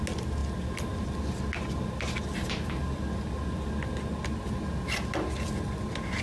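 A few scattered faint clicks and ticks of small hard parts as an output check valve is fitted into a print head's port by gloved hands, over a steady low hum.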